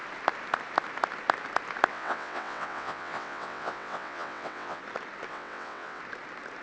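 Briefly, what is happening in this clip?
Audience applauding.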